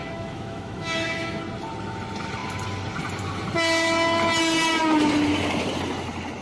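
Train horn sounding several blasts over the rumble of moving trains, the loudest and longest as an oncoming passenger train passes close by, its pitch dropping as it goes past. The sound fades out near the end.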